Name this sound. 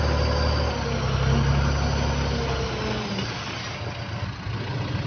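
diesel engine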